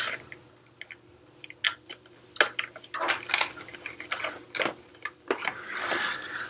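Pages of a spiral-bound picture easel being flipped over, with paper rustling in a few short swishes and scattered light clicks and knocks from handling it on a table; faint.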